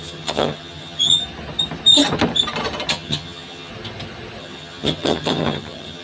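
Knocks and clatter of a long metal bar clamp being handled and set down on a plywood sheet, in three clusters, the busiest from about one to two and a half seconds in. A few short, high squeaks come near the start of that busiest cluster.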